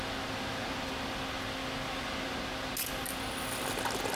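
Steady low hum with a faint hiss, then, from about three seconds in, light clicks and rustling of a clear plastic coolant-fill reservoir and its hose being handled, growing louder near the end.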